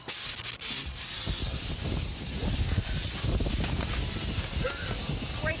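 A loud, steady rushing hiss of air, with a deep low rumble under it, sets in just after the start and keeps on without a break.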